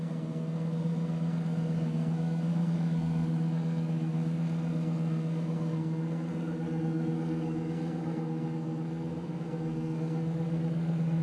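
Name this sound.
car engine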